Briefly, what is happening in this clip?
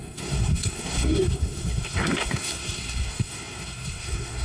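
Water running weakly out of a garden ball valve's hose connector on a livestock water line, at very poor pressure because the line is leaking somewhere. Low rumble and a few clicks from handling the valve.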